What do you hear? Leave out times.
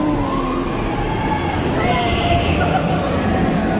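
The Riddler Revolution thrill ride running: a loud, steady mechanical rumble.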